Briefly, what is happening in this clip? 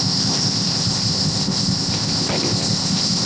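Charter fishing boat's engine running steadily, a constant low hum under a steady high hiss.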